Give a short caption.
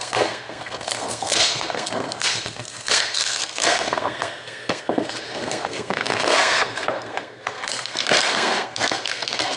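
Plastic shrink-wrap crinkling and tearing as it is slit with a blade and peeled off a sealed trading-card box, with irregular rustles and clicks from the box being handled and opened.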